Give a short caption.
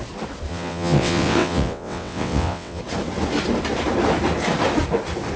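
Latex balloons rubbing and knocking against each other as a cluster is worked onto a balloon garland, with a few sharper taps among the rustling.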